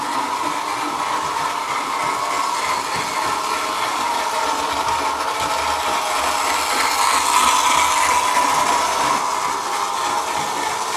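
Märklin gauge 1 BR 80 model locomotive running on its track, its electric motor and gears making a steady whir. The whir grows louder about two-thirds of the way through as the locomotive draws nearer.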